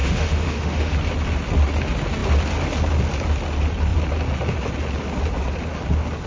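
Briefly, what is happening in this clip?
Heavy rain pelting a car's windshield and roof, heard from inside the car as a dense, steady hiss over a loud low rumble.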